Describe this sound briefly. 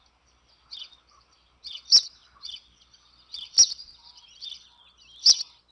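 Birds chirping.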